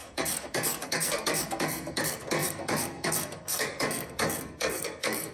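A steel bolt being wound out of the jig mount with a hand wrench: a quick, even series of short metallic rasps, about three a second, stopping near the end.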